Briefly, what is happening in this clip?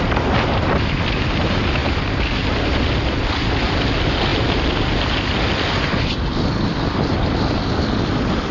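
Wind rushing over a helmet-mounted camera microphone on a moving motorcycle.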